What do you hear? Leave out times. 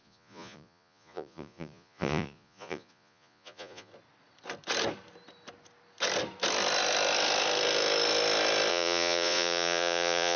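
Metal clinks and knocks as a two-jaw gear puller is fitted onto a mower's blade adapter.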